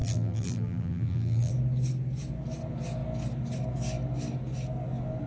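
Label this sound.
paper strokes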